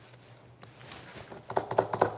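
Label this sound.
drill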